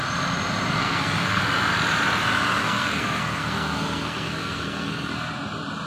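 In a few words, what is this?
engine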